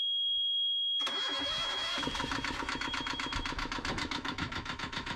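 Yanmar marine diesel inboard starting: the engine panel's warning buzzer sounds a steady high tone, then the engine fires about half a second in and settles into a rapid, even running knock. The buzzer fades out a couple of seconds after the engine catches.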